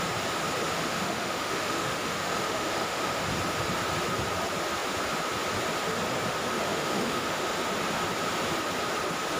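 Muddy floodwater rushing in a fast torrent down steps and along a paved floor: a loud, steady rushing noise that never lets up, with a thin steady whine over it.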